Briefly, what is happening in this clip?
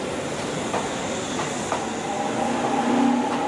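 Tobu 634 series electric train pulling away from the platform: its traction motors whine in slowly gliding tones that climb as it gathers speed, over a steady running rumble, with a few sharp clacks of wheels over rail joints.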